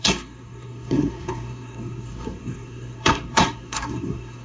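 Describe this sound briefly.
Flathead screwdriver prying and tapping at the steel wire frame of a rusty sheet-metal popcorn popper pan: a string of sharp metal clicks and clinks.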